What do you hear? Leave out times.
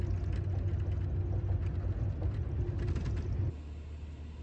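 Loud low rumble of a moving vehicle heard from inside the cabin.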